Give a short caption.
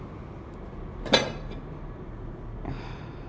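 Kitchen utensils and a mixer grinder jar clinking as ingredients are put in for grinding.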